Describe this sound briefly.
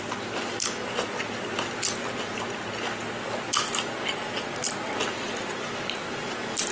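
A person biting and chewing food.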